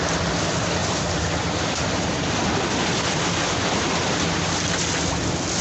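A boat's engine drones steadily under a wash of waves and water. Wind buffets the microphone.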